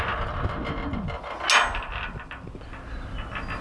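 Steel livestock chute gate being worked by hand: faint metal rattling and one sharp metallic clank a little under two seconds in.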